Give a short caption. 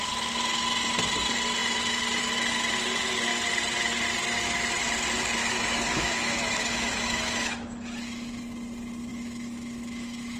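Electric motors and gearboxes of a radio-controlled model Caterpillar 5110B excavator whining as it swings its upper body and moves on its tracks.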